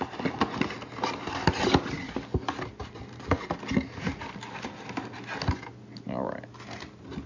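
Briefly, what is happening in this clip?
Cardboard trading-card box being opened by hand: irregular rustling, tearing and crinkling of cardboard and packaging, with scattered sharp clicks and snaps.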